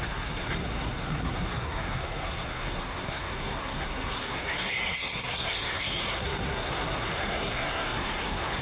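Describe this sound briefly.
Recorded rain falling steadily as a background track.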